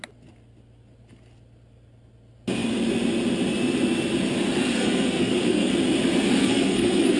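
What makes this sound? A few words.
helicopter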